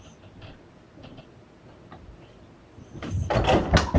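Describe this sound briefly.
A kitten rubbing and bumping against the camera, its fur brushing over the microphone. A few faint clicks come first.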